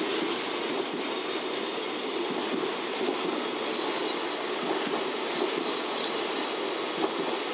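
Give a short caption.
JR Freight container flat wagons rolling past at speed: a steady noise of steel wheels running on the rails.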